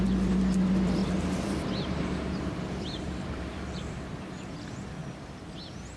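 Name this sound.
engine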